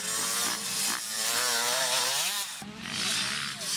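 Small motocross bike engine revving, its pitch wavering up and down as the throttle is worked. About two-thirds through, the sound changes abruptly to a lower, steadier engine note.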